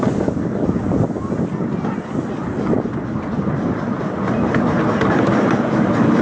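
Coaches of a 10¼-inch gauge miniature steam railway train rolling along the track, heard from on board: a steady rumble with scattered sharp clicks from the wheels on the rails, growing a little louder near the end.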